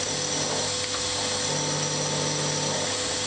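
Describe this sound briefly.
Milling machine spindle running an end mill that cuts a V-shaped recess into a metal block, a steady machine hum with one held tone.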